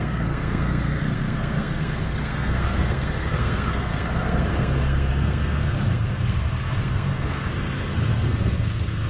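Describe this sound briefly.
Motorcycle riding along a road, its engine and road noise running steadily.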